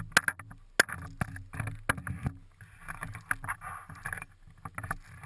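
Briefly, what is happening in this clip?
Handling noise from a camera being moved about: a run of irregular sharp knocks and clicks with bursts of rustling and a low rumble underneath.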